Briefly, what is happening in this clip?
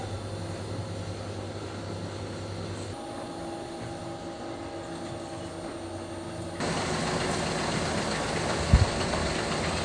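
Small dog whining.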